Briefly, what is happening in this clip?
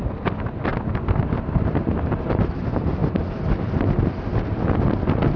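Wind buffeting a helmet-mounted camera microphone in rapid gusts on a moving motorcycle, with the Honda VFR1200's V4 engine running underneath.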